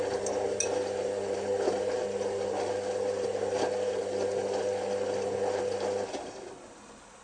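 Hoover Nextra HNL6166 washing machine turning its drum in one tumble during the prewash: a steady motor hum with the wet bedding tumbling inside, and a couple of light clicks about half a second in. The motor stops about six and a half seconds in and the drum comes to rest.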